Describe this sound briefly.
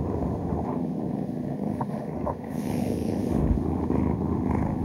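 Black-and-white kitten purring steadily while being stroked.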